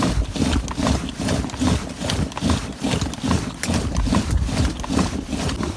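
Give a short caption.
A man's voice talking low and indistinct, in an irregular run of short, muffled sounds.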